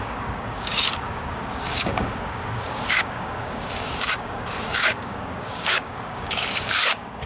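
Steel hand trowel scraping and smoothing wet rapid-set cement onto a chimney patch, about nine short scrapes at roughly one a second.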